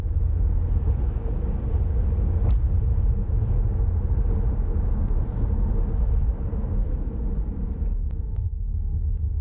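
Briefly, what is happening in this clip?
Road rumble inside a moving car's cabin: a steady deep drone of tyres on the road.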